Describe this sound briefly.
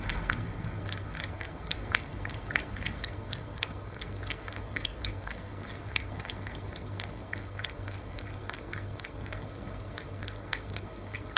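Black-and-white cat lapping water from a washbasin.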